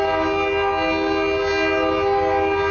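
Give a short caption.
Freight locomotive horn, an RJ Corman SD40T-2 'snoot nose' tunnel motor, blowing for a grade crossing.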